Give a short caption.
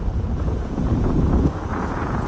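Road noise of a car driving over an unpaved, stony dirt road.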